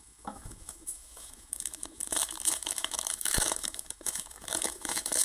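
Wrapper of a Panini Prizm basketball card pack crinkling and tearing as it is ripped open by hand, with one sharp snap about halfway through.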